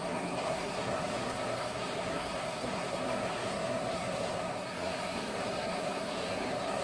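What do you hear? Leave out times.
Air compressor motor and pump running steadily.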